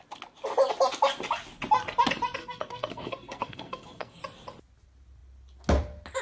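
A baby laughing hard in a long run of belly laughs that stops abruptly about five seconds in; then a sharp click and a second baby's short bursts of laughter.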